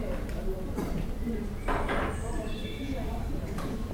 8m2stereo's favorite hangout hallmackenreuther - cologne, bruesseler platz, hallmackenreuther, noon
mittagszeit im temporär musikalsich stillen und fenster offenen hallmackenreuther, geschirr und gespräche
soundmap nrw - social ambiences - sound in public spaces - in & outdoor nearfield recordings
26 June 2008